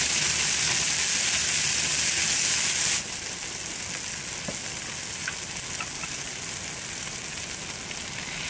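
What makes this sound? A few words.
frying food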